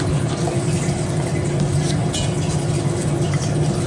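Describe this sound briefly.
A steady low hum runs throughout, with a few faint soft taps as onion slices are set down in an enamelled cast-iron pot.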